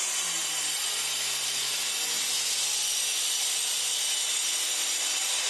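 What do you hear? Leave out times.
Handheld electric angle grinder with a cutting disc, running steadily as it cuts a groove into brick and mortar; its pitch shifts as the disc bites.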